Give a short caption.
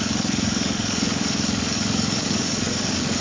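Small engine of a motorized rail bike running steadily as it rolls along the track, under a steady hiss.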